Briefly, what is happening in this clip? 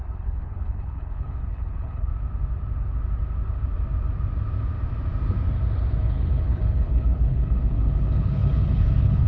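A CSX intermodal train's lead GE diesel locomotives (ET44AH and ES40DC) approaching and passing.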